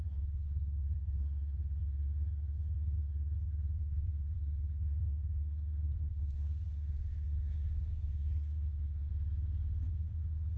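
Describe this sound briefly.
Side-by-side UTV engine running steadily while driving on a dirt road, heard from on board as a loud low rumble.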